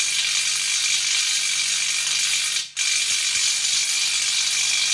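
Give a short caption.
Makita 18V cordless impact wrench hammering continuously in reverse against a bolt tightened to 700 N·m that it fails to break loose.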